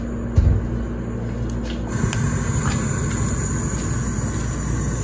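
Gas stove burner running under a frying pan: a steady low rumble that grows louder about two seconds in, with a single knock shortly before that.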